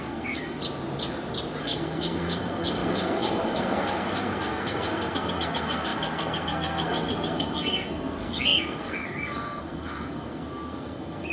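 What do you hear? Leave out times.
Small birds singing in street trees: runs of quick, high chirps and rapid trills, repeated through the clip. Over a steady street hum.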